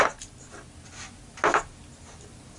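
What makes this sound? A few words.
clicks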